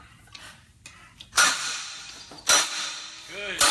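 Sledgehammer striking the sliding block of a Punisher forcible-entry trainer twice, about a second apart, in a simulated door breach. Each blow is a loud, sharp clang with a ringing decay.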